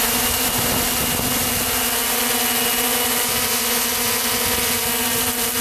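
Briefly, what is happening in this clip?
Walkera TALI H500 hexacopter's brushless motors and propellers humming steadily in flight, heard through its onboard GoPro, with air rushing over the microphone.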